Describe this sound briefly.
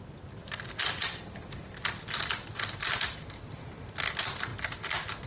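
Plastic 3x3 Rubik's cube being turned quickly by hand.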